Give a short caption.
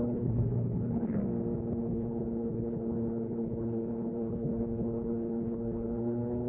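Yamaha MT-09's inline three-cylinder engine through a Yoshimura R55 slip-on exhaust, heard from the rider's seat while cruising at a fairly steady engine speed with small throttle changes.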